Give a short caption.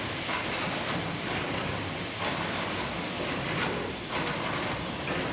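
Old belt-driven wool-mill machinery running: a wool-washing machine's rake forks and rollers working fleece through its tub, a dense steady clatter full of irregular knocks.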